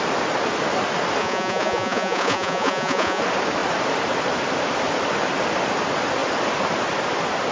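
Creek water rushing steadily over rocks, with a small cascade spilling into a pool.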